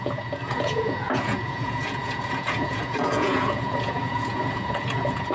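Metal ladle stirring and mashing thick cooked chana dal and chicken in a metal pot, with scattered knocks and a scrape against the pot, the loudest about two and a half seconds in. A steady high hum runs underneath.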